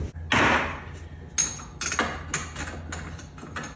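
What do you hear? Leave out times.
Plastic and metal parts of a two-stroke power hoe and hand tools knocking and clattering on a wooden workbench as the machine is taken apart, in irregular bursts.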